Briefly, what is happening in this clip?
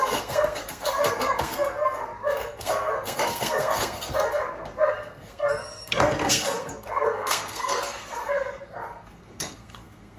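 A puppy licking and nosing a stainless steel food bowl as it finishes its kibble.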